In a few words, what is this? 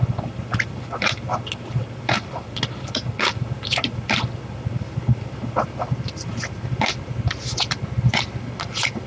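trading cards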